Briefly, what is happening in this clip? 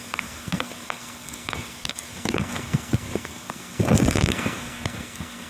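Bare feet squelching in wet mud and puddles: a scatter of sharp, wet clicks and slaps.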